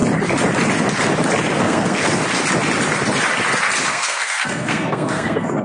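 Audience applauding: a dense patter of hand claps that starts suddenly and dies away near the end.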